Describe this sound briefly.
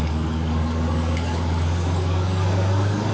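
Fire engine's diesel engine running, heard from inside the cab as the truck pulls out and drives off.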